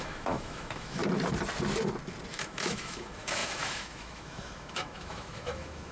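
Knocks and clatters of a cupboard being opened and plates being taken out: a string of sharp knocks, the loudest about two and a half seconds in.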